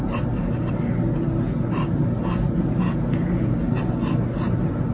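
Mechanical pencil scratching faintly across tracing paper in a string of short drawing strokes.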